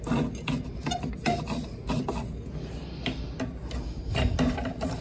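Irregular clicks, knocks and rubbing of metal parts as the heat sink and output amplifier board are worked up and out of a vintage Marantz 2245 receiver chassis. The loudest knock comes about a second in.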